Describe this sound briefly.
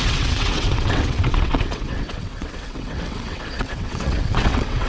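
Wind buffeting an action camera's microphone as a mountain bike rolls down a dirt singletrack, with tyre noise and the bike clattering over roots and rocks.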